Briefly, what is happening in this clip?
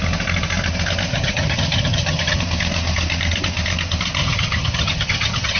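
1961 Ford Starliner's engine idling steadily, heard mainly through its exhaust tailpipes.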